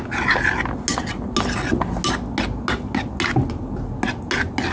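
A spoon stirring curd into thick ground coriander pachadi in a bowl. It scrapes and clinks against the bowl's side in quick, irregular taps, about three or four a second.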